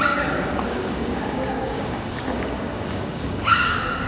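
Two short, high-pitched yelps, one just after the start and one near the end, over a faint low hum.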